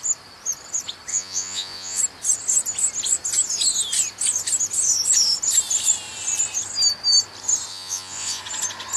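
Many small birds chirping and twittering faintly, with several thin downward-sliding whistles and, near the end, a fast buzzy trill.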